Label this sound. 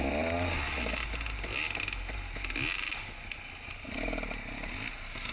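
dirt bike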